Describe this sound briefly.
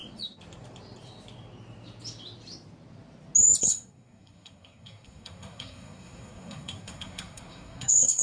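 Male blue-crowned hanging parrot (serindit) calling.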